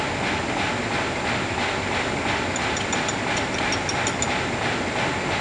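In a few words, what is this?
printing press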